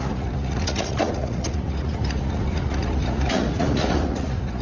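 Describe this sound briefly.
Mechanical forging press running with a steady low drone while red-hot steel blanks are pressed in the die.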